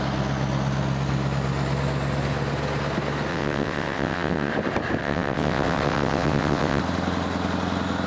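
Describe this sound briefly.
Scania R500 truck's V8 diesel running at motorway speed beside the recording car, a low drone over heavy tyre and wind rush.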